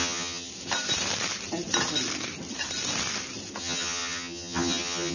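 Corn flakes being crushed by hand in a glass bowl: dry crackling crunches repeating about once a second as the hand squeezes the flakes down.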